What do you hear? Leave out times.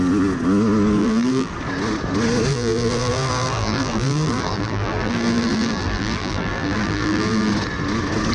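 Two-stroke Yamaha dirt bike engine being ridden hard, revving up and falling back again and again as the throttle is opened and closed through the gears, with a few brief drops in loudness along the way.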